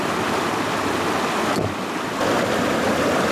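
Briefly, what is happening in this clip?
A shallow rocky stream rushing and cascading over rocks: a steady, loud rush of water that steps up and down in level a few times.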